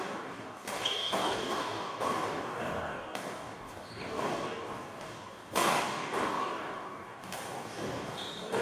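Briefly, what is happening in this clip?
Badminton rackets striking a shuttlecock during a doubles rally: a run of sharp hits, each echoing in the large hall, with a few brief high squeaks of shoes on the court floor between them.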